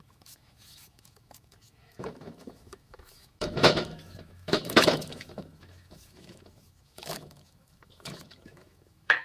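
Peeled potatoes and carrots dropped one by one into a stainless steel bowl of water: a series of splashes and knocks against the bowl, the loudest about three and a half and four and a half seconds in.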